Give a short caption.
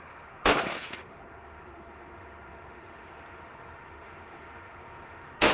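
Three rifle shots from a U.S. M110 7.62 mm semi-automatic sniper rifle.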